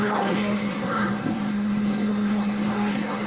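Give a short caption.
A young child's wordless vocal sounds.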